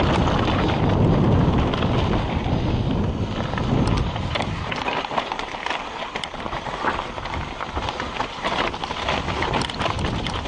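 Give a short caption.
Mountain bike riding fast down a rocky, gravelly trail: tyres crunching over loose stones and the bike rattling, with many sharp clicks and knocks.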